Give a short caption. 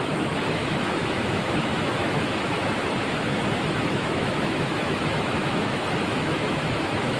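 Shallow rocky river rushing steadily, an even unbroken water noise.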